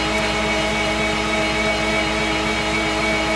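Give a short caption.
Rollback tow truck's engine running steadily at a raised idle to drive the hydraulic winch pulling the non-running car up the tilted bed. It makes an even mechanical hum with a fixed whine over it.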